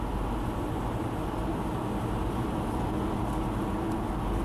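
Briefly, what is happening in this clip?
Steady road and engine noise inside a car cruising at about 85–90 km/h on a highway.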